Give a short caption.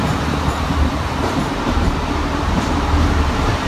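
Iarnród Éireann diesel multiple unit pulling out of the platform: a steady, deep rumble of its underfloor diesel engines with a low hum as the carriages move past.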